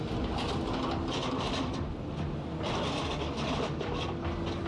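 Excavator engine running under load with repeated irregular clanking and scraping of metal as a car body is torn apart.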